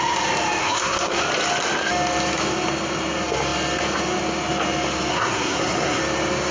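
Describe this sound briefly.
Komatsu PC138US excavator demolishing a brick and timber wall with its grab.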